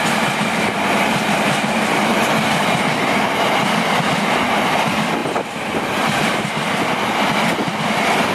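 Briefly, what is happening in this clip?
Freightliner Heavy Haul coal hopper wagons rolling past at close range, a steady rumble with the clatter of wheels over rail joints.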